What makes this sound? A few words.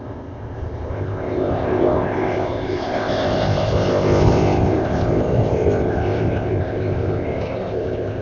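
speedway motorcycle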